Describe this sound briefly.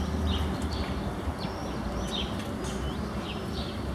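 Small birds chirping again and again in short calls over a low rumble.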